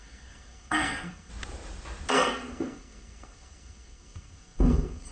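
A man coughing three times close to the microphone, the last the loudest, over a faint low hum.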